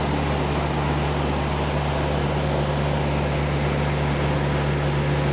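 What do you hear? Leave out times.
Single-engine Cessna's piston engine and propeller droning steadily in cruise, heard from inside the cabin along with the rush of air.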